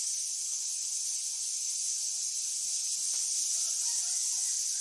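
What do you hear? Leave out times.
Cumin seeds sizzling in hot oil in a frying pan.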